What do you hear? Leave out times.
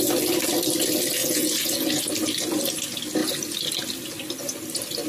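Kitchen tap running into a stainless steel sink, splashing over hands as they rinse a rehydrated sea cucumber.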